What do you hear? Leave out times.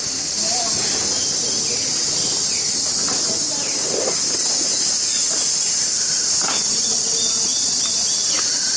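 A steady, high-pitched chorus of insects droning without pause.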